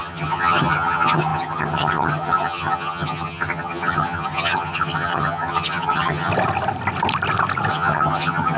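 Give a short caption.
Kayak paddle strokes in calm lake water, with water trickling and dripping off the paddle blades in many small splashes.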